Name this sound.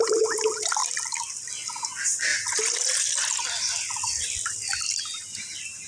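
water pouring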